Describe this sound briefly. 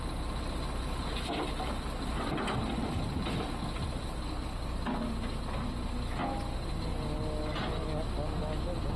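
Heavy diesel engines running steadily: a crawler excavator working its bucket through broken rock next to an idling tipper truck.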